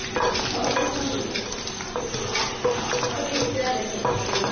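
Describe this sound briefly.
Hand squishing and kneading chicken pieces in a wet masala paste in a glass bowl: faint, irregular wet squelches with light clicks.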